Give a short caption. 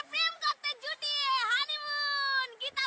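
A high-pitched voice, with long held notes and a few swooping glides in pitch, close to singing.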